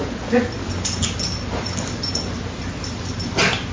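A black-and-tan hound moving about and sniffing at the floor, with scattered light jingling clicks and one short, sharp snuffle near the end.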